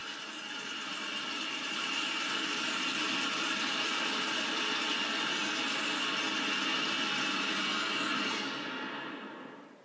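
A sustained, noisy drone with many held pitches from the TV episode's closing soundtrack, played through the computer speakers. It swells over the first few seconds, holds steady, then fades away near the end.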